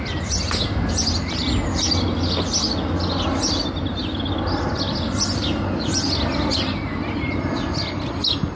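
Small birds chirping, a rapid run of short high chirps several times a second, over a steady low background rumble.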